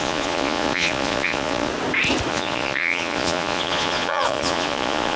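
Wild animal calls over a faint outdoor background: four short calls in the first three seconds, then a louder call about four seconds in.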